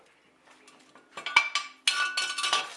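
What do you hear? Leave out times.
Metal clinks and clanks from a steel floor jack, its handle and a steel jack stand as a car is let down off the stand.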